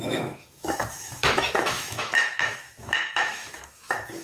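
Rolling pin working a sheet of bread dough on a metal sheet, giving a series of sharp clacks, some with a brief metallic ring, between softer rolling rustle.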